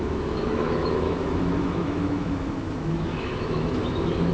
Bretwalder Ave, Leabrook SA, Australia - Soundscape before dawn
Recording from 5:10 am (fifty minutes before sunrise). Within the general distant traffic ambience, you can hear, in early part of the recording, after a distant dog barking, in the foreground, a tawny frogmouth hooting; later, amongst other birds such as magpies, you can hear distant kookaburras.